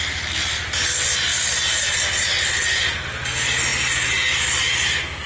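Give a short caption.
Electric angle grinder grinding welded steel frames, a harsh high grinding that drops away briefly several times as the disc is lifted off the metal.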